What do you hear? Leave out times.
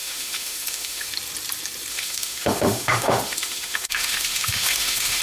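Hot oil sizzling and crackling around battered onion rings frying in a pan.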